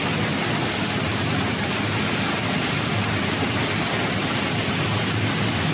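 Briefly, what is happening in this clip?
A waterfall heard up close from behind its falling curtain.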